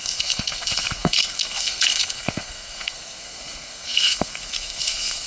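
Footsteps on dry, cracked clay and grass: irregular crunching steps with short rustles.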